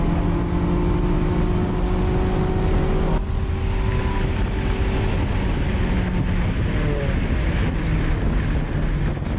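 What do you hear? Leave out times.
1990 Volkswagen Jetta's swapped-in 1.8-litre single-cam four-cylinder with a 276 cam, heard from inside the cabin under hard acceleration.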